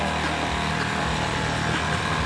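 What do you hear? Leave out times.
Electric sheep-shearing handpiece running steadily as it clips through a sheep's long, matted fleece.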